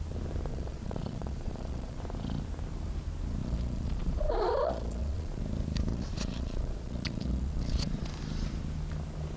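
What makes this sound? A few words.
kitten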